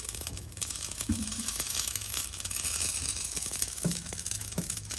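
Dense, continuous crackling of the hot fire in a clay crucible where gold is being melted with borax, over a steady low hum.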